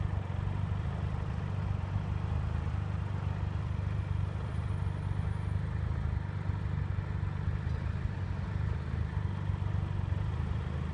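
Triumph Trophy SE's 1215 cc inline three-cylinder engine idling steadily.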